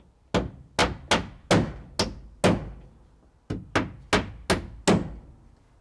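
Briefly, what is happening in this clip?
Hammer driving nails into plywood siding.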